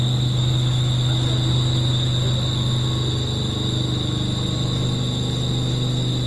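Horizontal split-casing centrifugal pump set running steadily under commissioning: a loud, constant low hum with a steady high whine above it.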